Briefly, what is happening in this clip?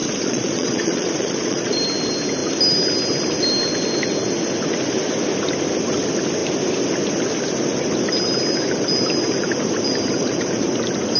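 Steady rushing of flowing water, with short, high wind-chime notes ringing now and then.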